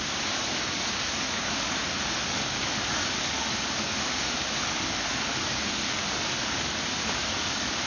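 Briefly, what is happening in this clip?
Rushing water from a stream.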